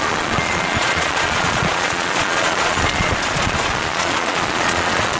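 Small hailstones falling steadily and hitting a shingled roof and the ground: a dense, even hiss made of countless tiny ticks.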